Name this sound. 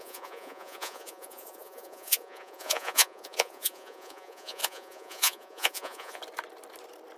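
packing tape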